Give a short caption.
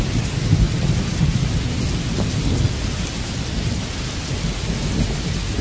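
Steady rain with rolling thunder.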